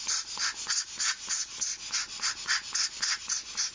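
Orange rubber hand air blower squeezed rapidly into a camera lens barrel, sending quick hissing puffs of air, several a second, to blow out dust.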